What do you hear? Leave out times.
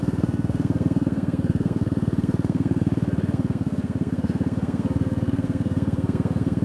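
Motorcycle engine running steadily while riding along a dirt track.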